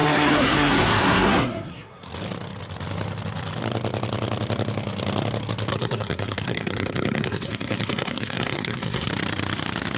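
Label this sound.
dragster engine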